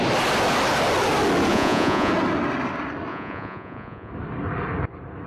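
Raad surface-to-air missile launching: a sudden blast about a third of half a second in, then the rocket motor's roar, loudest for about three seconds and fading as the missile climbs away. The roar breaks off abruptly about four and a half seconds in and a similar roar carries on.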